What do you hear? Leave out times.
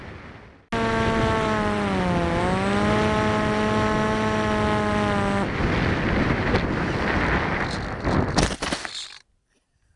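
Air rushing over the onboard camera of a Mini Arrow electric RC plane in flight, with the propeller motor running underneath.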